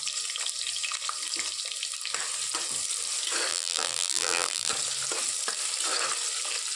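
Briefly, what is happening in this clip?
Sliced onions and whole spices sizzling in hot oil in an aluminium pressure cooker.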